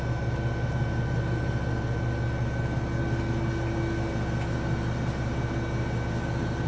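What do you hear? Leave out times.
Steady running hum of a diesel railcar heard from inside the train, with a few constant tones over a low drone.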